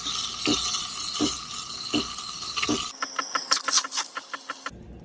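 Espresso machine steam wand hissing into milk in a stainless steel pitcher as it froths, with a low pulse about every 0.7 seconds. About three seconds in the sound changes to a rapid crackle for under two seconds, then drops away.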